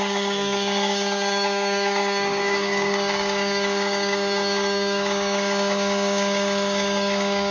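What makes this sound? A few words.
CNC router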